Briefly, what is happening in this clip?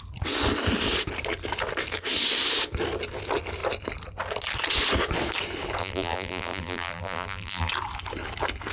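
Close-miked eating.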